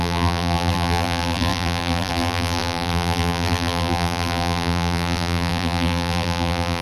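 John Deere tractor's diesel engine running steadily while pulling a trailer loaded with oil palm fruit bunches.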